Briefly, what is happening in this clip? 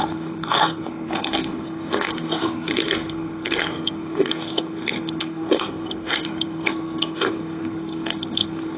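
Crisp bites and crunchy chewing of deep-fried battered fritters (gorengan).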